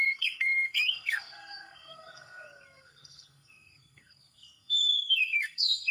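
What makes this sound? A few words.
magpie-robin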